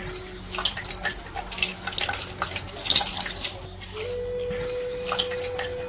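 Water splashing and dripping in irregular spatters, the sound of water running into a sink, over a held steady tone that steps up in pitch about four seconds in.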